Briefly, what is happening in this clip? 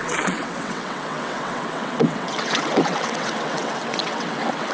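Canoe being paddled.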